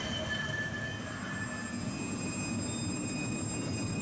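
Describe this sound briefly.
Alstom Citadis low-floor tram running on street track, a steady rolling rumble with high-pitched wheel squeal on the curved rails.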